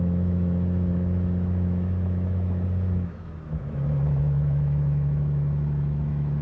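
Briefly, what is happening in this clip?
Cummins M11 diesel engine of an International 9200 truck pulling steadily, heard from inside the cab. Its note drops away briefly several times and comes back at a different pitch, as the gears are shifted.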